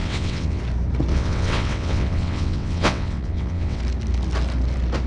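Plastic courier mailer and clear plastic polybag rustling and crinkling as they are handled, with a few sharper crackles, the loudest about three seconds in.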